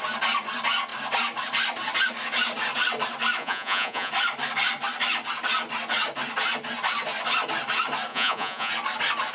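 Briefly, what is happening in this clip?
Hand tool scraping and abrading the back of a wooden guitar neck as it is shaped. There are three spells of quick back-and-forth strokes.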